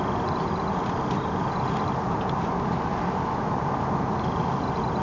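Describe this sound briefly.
Steady low background noise, with faint high chirps and a few light ticks now and then.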